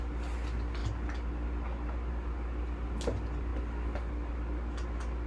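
A few light clicks and soft rustles from a foil trading-card pack and its cardboard hobby box being handled, sparse and faint, the sharpest about halfway through, over a steady low hum.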